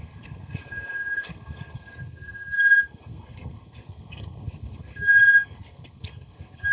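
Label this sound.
bicycle brake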